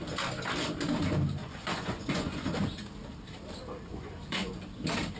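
Irregular knocks and clicks from a Bell Revolver motorcycle helmet being handled at a workbench. The loudest knock comes about one and a half seconds in and another sharp one about four and a half seconds in.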